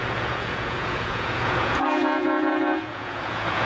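A Scania truck's horn sounds one blast about a second long, about halfway through, several tones together. Under it a steady low engine hum runs.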